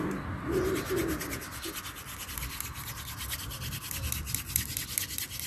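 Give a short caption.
Hand-drill fire-making: a wooden spindle spun back and forth between the palms on a wooden hearth board, a steady rasping rub of wood on wood and hands on the shaft.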